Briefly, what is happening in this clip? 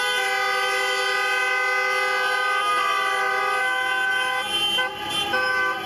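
Several car horns held down together, honking steadily.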